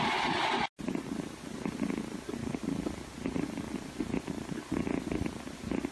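Kitten purring faintly while dozing, in soft uneven pulses. A steady rushing noise cuts off abruptly about a second in, before the purring.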